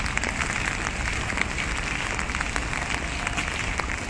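Steady rain falling on wet pavement: an even hiss with many scattered small ticks of drops.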